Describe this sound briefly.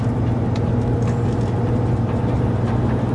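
Lorry engine and road noise heard from inside the cab while driving: a steady, even drone that holds unchanged.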